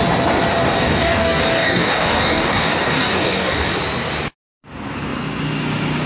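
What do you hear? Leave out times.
An Athens tram rolling past close by on its tracks, with a few sharp clicks from the wheels and rails. As it goes by.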